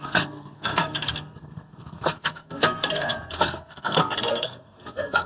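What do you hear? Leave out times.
Irregular metallic clicks and clinks of a steel C-frame ball joint press and its adapters being handled and seated against the steering knuckle.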